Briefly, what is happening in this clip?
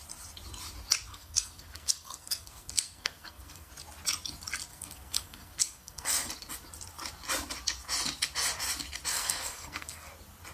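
Close-miked chewing of pork belly and sausage.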